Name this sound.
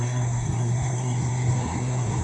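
pickup truck engine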